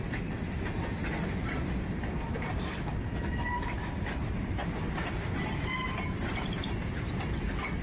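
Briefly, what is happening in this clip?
Covered hopper cars of an empty grain train rolling past: a steady, heavy rumble of steel wheels on rail.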